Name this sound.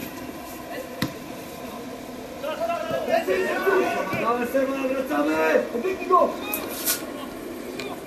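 speech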